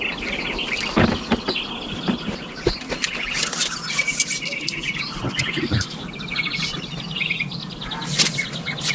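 Birds chirping and trilling in quiet open air, with a few faint clicks.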